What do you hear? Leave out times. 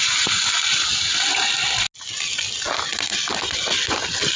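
Pieces of brook trout frying in a pan over an open wood fire.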